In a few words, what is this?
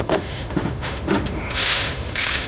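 aluminium foil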